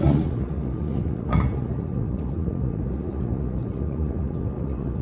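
Cooked vegetables in sauce sliding off a pan into a glass bowl, with a soft scrape early and a single light knock of the spatula about one and a half seconds in, over a steady low hum.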